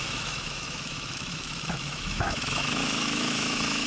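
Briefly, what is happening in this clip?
Enduro dirt bike engine running under throttle on a rough dirt track, with wind rushing over the helmet-mounted microphone.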